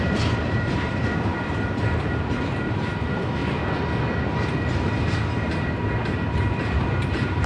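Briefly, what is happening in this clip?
Double-stack intermodal freight train rolling past: a steady rumble of steel wheels on rail, with rapid clicking as wheels cross rail joints and a thin, steady high whine over it.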